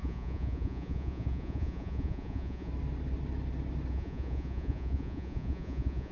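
Semi truck's diesel engine idling steadily, heard from inside the cab as a constant low hum.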